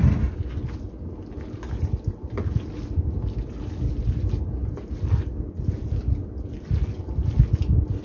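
Bare hands squishing and kneading a wet raw ground turkey and chicken meatloaf mixture, with soaked bread and vegetables, in a glass bowl: soft, irregular wet squelches. A short sharp sound comes at the very start.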